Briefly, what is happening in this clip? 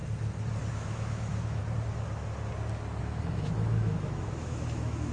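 Car engines running at low speed, a steady deep rumble.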